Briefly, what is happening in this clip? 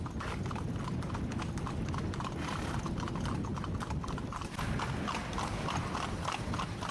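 Hooves of a four-in-hand team of spotted ponies clip-clopping on a tarmac road at a trot, a dense, steady run of overlapping hoofbeats.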